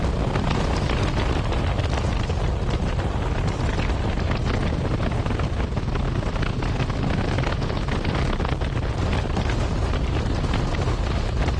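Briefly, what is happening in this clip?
Motorcycle riding at speed: steady engine and road noise under heavy wind buffeting on the microphone.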